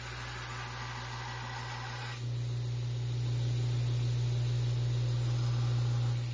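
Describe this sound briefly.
A Wilmont LB1000 2x72 belt grinder running with a steady low motor hum while a steel knife blade is ground on the belt, with a hiss of abrasive on metal.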